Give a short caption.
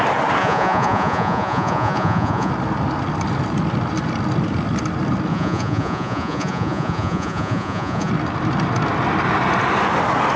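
Cars passing close by on an open road, each a swelling and fading rush of tyre and engine noise.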